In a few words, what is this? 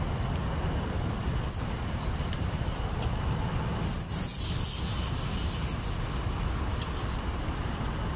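bird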